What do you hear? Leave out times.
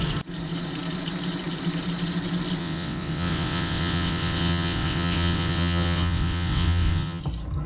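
Kitchen faucet running into a stainless steel sink, water splashing over a fishing reel's brass spool as it is rinsed.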